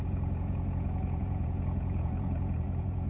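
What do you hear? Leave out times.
A Chevrolet C7 Corvette Stingray's 6.2-litre LT1 V8 runs through a Borla aftermarket exhaust, idling steadily after a cold start.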